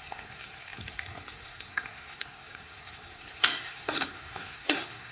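Chopped onions sizzling in hot oil in a clay pot, with a spoon scraping and knocking against the pot as they are stirred: a steady hiss with a few sharp scrapes in the second half.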